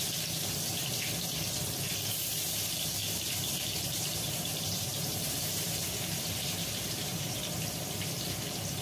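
Eggplant slices sizzling steadily in mustard oil on a tawa over a low gas flame.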